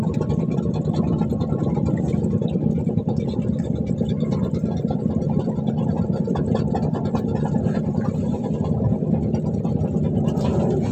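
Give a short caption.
Wind buffeting the microphone: a steady low rumble that flutters rapidly, with no breaks.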